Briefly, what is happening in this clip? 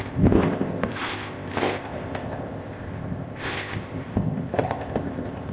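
Neighbourhood consumer fireworks going off many at once: overlapping bangs with a ringing tail and a constant crackle of smaller pops.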